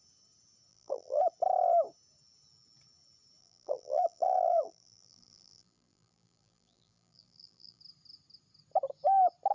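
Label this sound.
dove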